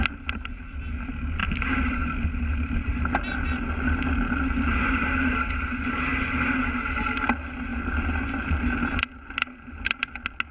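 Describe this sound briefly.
Wind buffeting and rumble from riding, picked up by a camera mounted on a cyclocross bike moving across grass in a pack, with frequent clicks and knocks from the bike over the bumpy ground.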